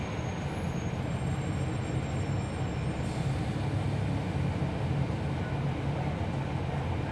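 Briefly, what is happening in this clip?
Cummins ISL9 inline-six diesel of a 2011 NABI 416.15 40-foot transit bus running steadily, heard from inside the passenger cabin as an even low hum.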